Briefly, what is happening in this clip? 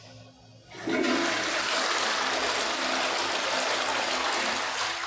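Wall-hung toilet flushing.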